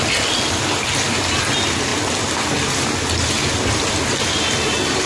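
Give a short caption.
Sliced onions and tomatoes sizzling steadily in hot oil in a wok as they are stirred with a wooden spatula, with a few faint clicks.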